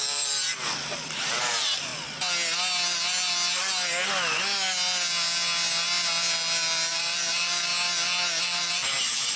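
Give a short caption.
Small handheld rotary grinder with a red abrasive disc grinding a steel knife blade.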